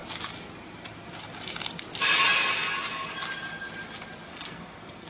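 Clear plastic-film pouches filled with powder crinkling and rustling as they are picked up and handled. The rustling is loudest about two seconds in, over a steady low hum.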